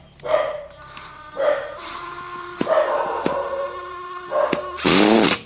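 Cordless impact driver run in several short trigger bursts, with the loudest and longest burst near the end. Once its hammer mechanism engages it is noisy at any speed.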